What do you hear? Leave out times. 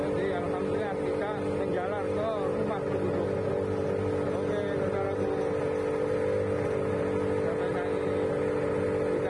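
Fire truck's engine and water pump running steadily at an even speed, with a continuous, unchanging note. Voices can be heard talking underneath.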